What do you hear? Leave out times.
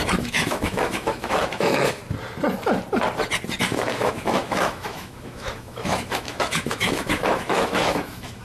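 Pug puppy running laps over couch cushions and carpet.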